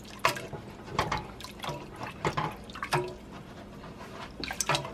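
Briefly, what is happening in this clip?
A plastic potato masher pushing cooked potato down into a pot of hot, milky soup base: irregular wet squelches and splats.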